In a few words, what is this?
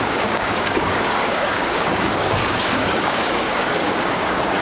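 river rapid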